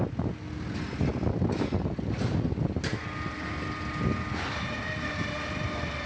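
Concrete block and kerbstone making machine running loudly, with irregular clattering and knocking as its pallet conveyor carries the freshly moulded kerbstones out. A sharp click comes about two and a half seconds in, after which a steady hum with several tones sets in.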